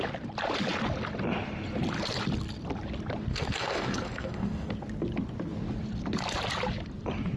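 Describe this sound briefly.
A small hooked fish splashing and thrashing at the water's surface right beside a kayak, in irregular bursts, with water slapping around the hull.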